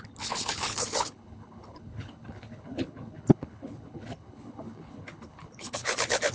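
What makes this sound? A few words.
cloth wiping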